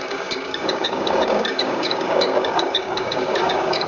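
Milling machine running an end mill slowly through a bore in a lathe apron: a steady machine and cutting noise with a regular light ticking about four times a second.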